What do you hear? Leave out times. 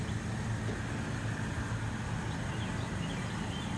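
Steady low hum throughout.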